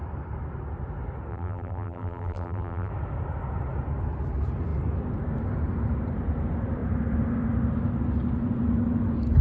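Gas mini bike's small engine running as it rides along, over a low rumble. About halfway through a steady engine note comes in, and the sound slowly grows louder.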